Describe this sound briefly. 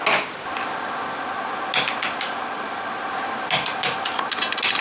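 Plastic keys of a desktop calculator being pressed: irregular clicking taps, some singly and some in quick runs of several.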